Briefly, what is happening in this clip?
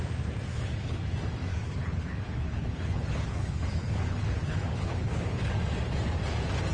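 Intermodal freight train's cars rolling slowly past.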